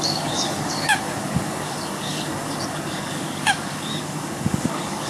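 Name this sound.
waterbird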